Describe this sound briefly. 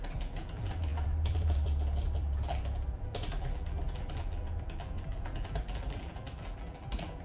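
Typing on a computer keyboard: a run of quick, irregular keystroke clicks with short pauses between words, over a low hum.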